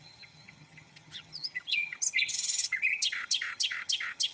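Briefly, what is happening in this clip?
Sikatan londo (a small flycatcher) singing in three phrases. The first is chirps and a high buzzy trill.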